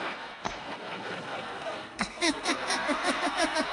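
A man laughing hard in rapid, repeated 'ha-ha' bursts, each falling in pitch, about five a second. The laughter eases off about half a second in and breaks out again more strongly a little past halfway.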